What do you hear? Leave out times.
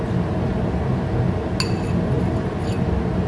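A metal fork clinking against a ceramic bowl.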